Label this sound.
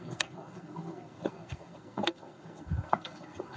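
bird pecking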